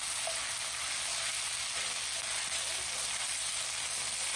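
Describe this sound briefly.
Shredded cabbage with onion and tomato frying in oil, sizzling steadily while a wooden spoon stirs and scrapes it around the pan, with small clicks of the spoon.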